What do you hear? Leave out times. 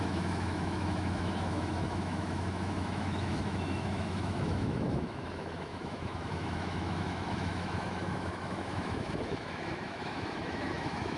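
Sumo World rice combine harvester's diesel engine running steadily as the machine cuts and threshes ripe rice.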